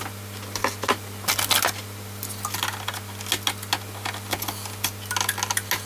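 Irregular light clicks and taps of hands handling a vintage radio amplifier's circuit board and metal chassis, over a steady low hum.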